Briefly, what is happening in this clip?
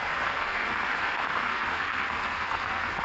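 Two whole tilapia deep-frying in hot oil.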